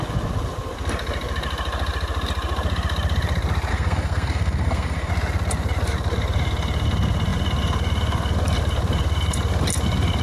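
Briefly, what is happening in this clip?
Motorcycle engine running steadily at a slow cruise, heard from the rider's seat as a low, even rumble.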